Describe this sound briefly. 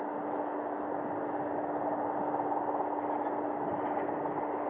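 Cessna 172M Skyhawk's four-cylinder Lycoming engine and propeller running steadily through a touch-and-go, with a steady hum over a broad drone.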